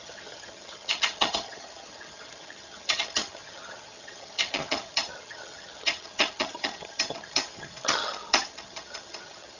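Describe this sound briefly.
A sparrow's beak pecking at a pane of glass.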